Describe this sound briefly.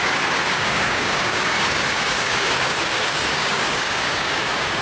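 O-scale Lionel model trains running on three-rail track, a steady rushing rumble of wheels and motors.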